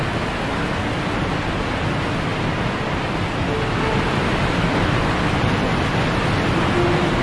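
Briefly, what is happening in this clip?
Steady rushing roar of the 50-metre Gamla waterfall plunging into its gorge.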